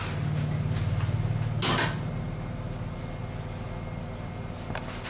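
Kitchen handling sounds: one sharp knock about two seconds in, the loudest thing here, and a few lighter clicks later, over a low steady hum.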